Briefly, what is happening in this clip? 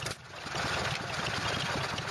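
Vintage stationary engines running, one after another in short cut-together clips.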